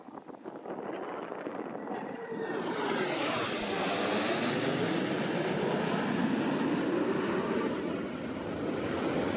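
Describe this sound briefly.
Jet noise from Blue Angels F/A-18 Hornets flying overhead, loud with a sweeping shift in tone as a jet passes.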